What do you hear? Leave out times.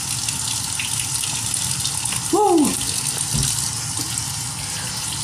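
Bathroom sink faucet running steadily into the basin during tooth brushing.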